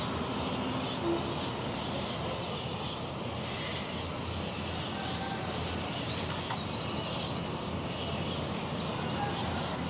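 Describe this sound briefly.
Outdoor background ambience: a steady low hum with faint, pulsing high chirping running through it.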